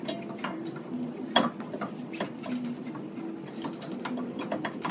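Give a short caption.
Light metal clinks and scrapes as a car's brake rotor and caliper are handled and fitted onto the front wheel hub, with a few sharper knocks, over a steady low hum.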